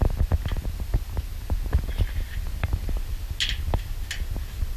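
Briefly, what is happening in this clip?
Wind rumbling on the camera's microphone.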